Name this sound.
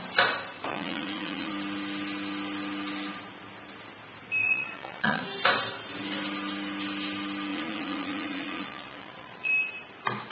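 filling machine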